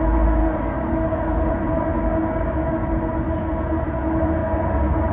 Husitská, Prague - trains and traffic in a tube
trains, street traffic and a gentle voice heard within a railing tube. recorded during the Sounds of Europe radio spaces workshop.
(SD702, DPA4060)